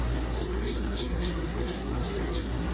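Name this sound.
chick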